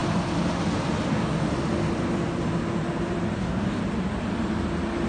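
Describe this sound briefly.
Steady machinery noise of a running EPDM insulation pipe extrusion and vulcanization line, with a low hum that swells and fades at irregular intervals over a continuous rumble.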